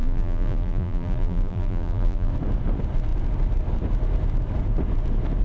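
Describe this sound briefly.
Steady low rumble of a moving car, road and engine drone, with wind buffeting the microphone.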